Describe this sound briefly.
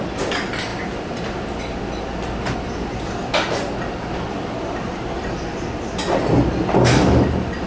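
Restaurant background noise.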